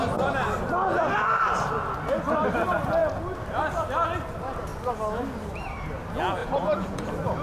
berlin, tempelhof - football match
sunday afternoon football match
Berlin, Germany